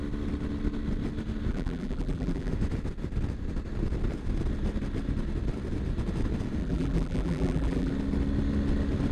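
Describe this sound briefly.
BMW R1250 GS boxer-twin motorcycle engine running at road speed under the rider, mixed with a steady rush of wind and road noise.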